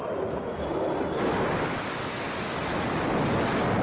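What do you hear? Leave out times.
F/A-18 fighter jet flying past.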